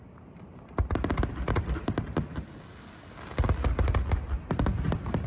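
Fireworks display: aerial shells bursting. Quick volleys of sharp crackles start about a second in and come again near the end, with a deep boom a little past halfway.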